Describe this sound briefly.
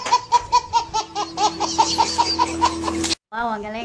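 People laughing hard.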